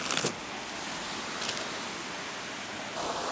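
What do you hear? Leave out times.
Steady rushing of a river running past the campsite.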